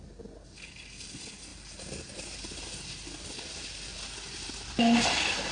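Eggs frying in a pan with sweet soy sauce, a hissing sizzle that grows steadily louder. About five seconds in there is a sudden, much louder burst that fades slowly.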